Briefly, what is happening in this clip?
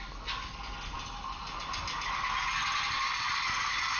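DCC sound decoder in an HO-scale NSWGR 48 class diesel locomotive, switched on with F8, playing its diesel engine start-up through the model's small speaker.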